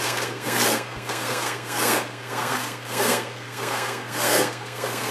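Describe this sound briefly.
Disston No. 7 hand rip saw (28-inch, 6 points per inch) ripping along the grain of 4/4 white oak.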